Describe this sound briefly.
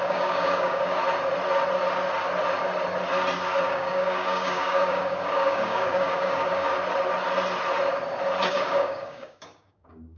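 Hand-held immersion blender running steadily in a tall glass beaker, blending tahini garlic sauce.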